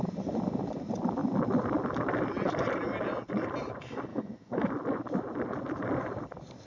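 Wind buffeting the camera's microphone in uneven gusts, dropping away near the end.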